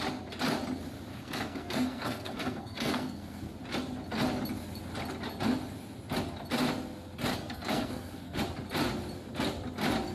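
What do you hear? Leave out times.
Hydraulic excavator running steadily while its bucket repeatedly chops a felled oil palm trunk into chips: an engine hum under a rapid, regular series of knocks.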